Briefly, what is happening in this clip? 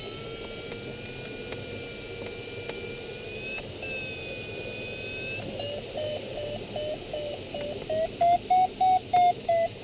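Airflow hiss in an LS6 glider's cockpit with the audio variometer sounding: a steady tone that wavers up and down in pitch.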